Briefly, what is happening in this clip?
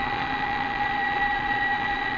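Peterbilt 320 garbage truck with a Heil 5000 rear-loader body: first a steady high whine from the packer's hydraulics.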